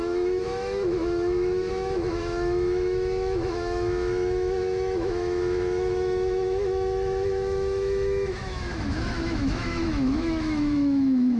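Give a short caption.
Speedcar GTR race car's engine heard from inside the cockpit, running at high revs under throttle. Its pitch climbs steadily.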